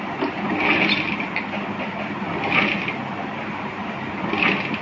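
Sewing machine running, stitching a fabric collar piece, with a steady whirr that swells louder about three times.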